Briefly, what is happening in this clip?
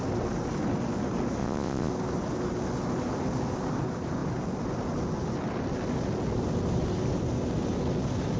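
1993 Kawasaki 650SX jet ski's two-stroke twin engine and jet pump running at a steady cruising speed, a loud, even drone.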